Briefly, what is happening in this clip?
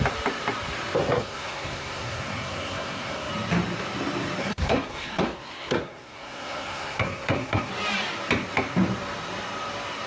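Wooden mallet driving a chisel into a wooden door frame.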